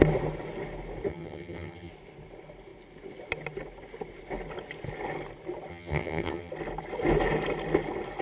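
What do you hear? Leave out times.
Kayak on a river: irregular paddle splashes and knocks against the hull.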